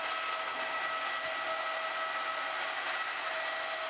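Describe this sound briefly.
A Trenitalia E.464 electric locomotive hauling double-deck coaches passes close by at speed.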